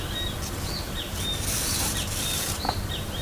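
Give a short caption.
Thread being drawn through the sewing holes of a paper book block, with paper pages rustling and a few soft clicks of the needle, in short hissing swishes with light squeaks from the thread's friction, over a steady background hiss.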